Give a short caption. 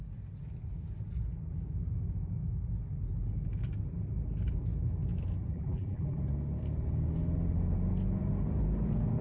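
Inside the cabin of a BMW 330i with its 2.0-litre turbocharged four-cylinder, driving on a street: a steady low rumble of engine and road.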